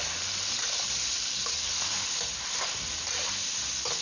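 Minced pork frying in oil in a hammered wok, a steady sizzle. A spatula knocks and scrapes against the wok about once a second as the meat is stir-fried until crisp.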